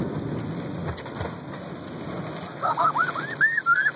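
Steady rain and road noise inside a car driving through heavy rain, with water washing over the windshield at the start. About three seconds in, a child gives a quick string of high, rising-and-falling hoots and squeals, in play.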